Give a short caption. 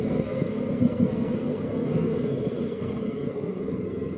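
BMW GS motorcycle's boxer-twin engine running steadily as the bike is ridden.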